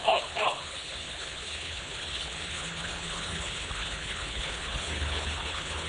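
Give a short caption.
Water rushing steadily through a water-purifier system, with a low hum underneath.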